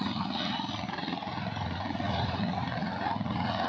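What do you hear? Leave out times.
HAL Dhruv twin-engine helicopter running on the ground with its main rotor turning: a steady turbine whine over the low pulsing of the rotor.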